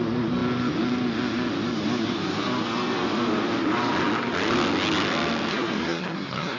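A pack of 250-class motocross bikes racing together, many engine notes overlapping and rising and falling as the riders rev hard through the turns.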